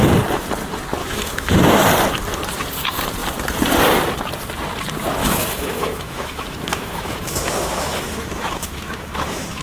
Walking along a small road, some cows went to see us. We were their television ! I recorded 2 cows eating. Microphones are almost into the muzzle, it's disgusting !
31 July, 16:00